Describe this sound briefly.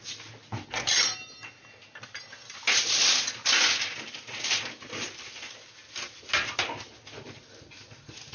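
Irregular clatter and knocks of kitchen handling, with dishes and cutlery clinking, some strokes ringing briefly.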